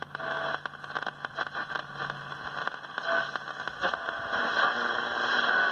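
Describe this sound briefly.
Static and crackle from a 1950 Zenith Trans-Oceanic G500 tube shortwave receiver as its dial is tuned between stations.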